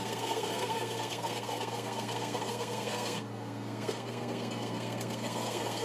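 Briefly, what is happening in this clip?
Simex PLB 200 excavator planer's 30 mm cutting disk grinding a narrow trench into asphalt, a steady loud rasping grind.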